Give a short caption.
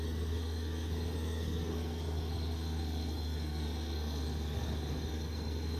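A heavy engine running steadily at a constant speed: a deep, even hum with no change in pitch or level.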